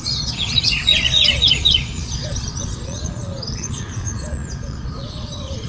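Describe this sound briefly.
Forest birds singing.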